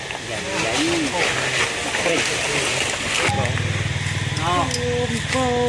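Long-tailed macaques calling: short pitched coos that rise and fall, with a few held level tones near the end. From about halfway through, a steady low drone runs under the calls.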